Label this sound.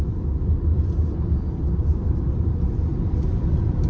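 car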